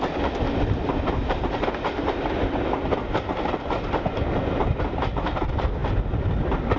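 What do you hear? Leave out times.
Steam-hauled passenger train passing close by: BR Standard Class 4 2-6-4 tank 80080 and Bulleid Battle of Britain class 34072 '257 Squadron' double-heading under steam with rapid exhaust beats. The coaches follow, their wheels clicking over the rail joints.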